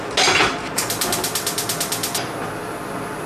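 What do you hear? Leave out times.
Metal spoon clinking and scraping against a glass mixing bowl while stirring a ginger, soy sauce and mirin marinade, in sharp separate clinks. Later come a few louder clatters of kitchenware and a short quick run of ticks.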